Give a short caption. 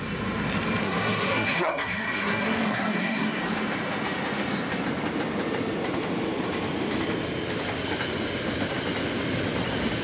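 KiwiRail EF-class electric locomotives hauling a long freight train past at close range.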